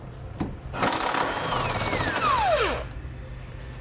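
Cordless power wrench turning a 15 mm socket to back a bolt out of the frame rail: it runs for about two seconds, then its pitch falls away as the motor spins down.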